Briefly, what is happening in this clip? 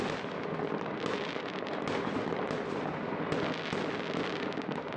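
Many fireworks going off near and far at once: a continuous din of overlapping bangs and crackles, with frequent sharper, louder reports standing out.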